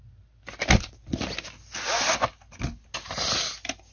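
A VHS cassette being slid out of its cardboard sleeve: a sharp knock about a second in, then rustling and scraping of plastic against cardboard.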